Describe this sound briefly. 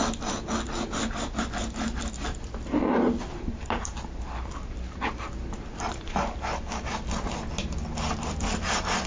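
Kitchen knife sawing back and forth through a raw salmon fillet on a plastic cutting board, a long run of quick rasping strokes.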